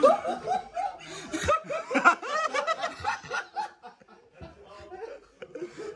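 Men laughing hard, in quick repeated ha-ha's that die down about four seconds in and pick up again near the end.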